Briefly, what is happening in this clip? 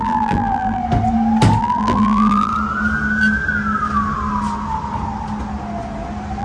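An emergency vehicle's siren wailing.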